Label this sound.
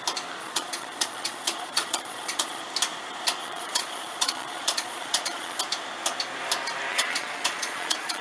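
level crossing bell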